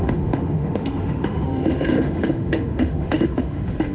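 Chickens pecking at feed on the ground, their beaks striking in quick, irregular taps.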